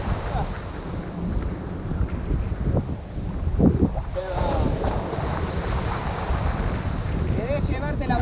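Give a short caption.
Strong wind buffeting the microphone over surf breaking and washing up a sand beach.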